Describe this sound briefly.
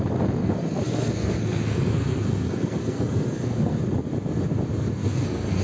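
Motor scooter on the move: a small engine running steadily under a rush of wind on the microphone.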